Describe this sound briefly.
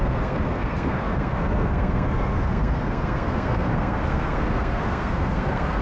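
Steady roar of a waterfall, a dense rushing hiss of falling water.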